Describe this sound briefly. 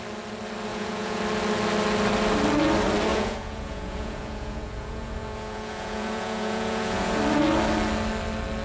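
Quadcopter drone's propellers buzzing with a steady hum.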